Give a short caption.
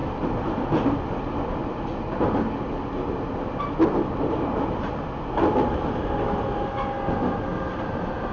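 JR East E501 series electric train running, heard from inside a motor car: a steady rumble with wheels clicking and knocking over rail joints.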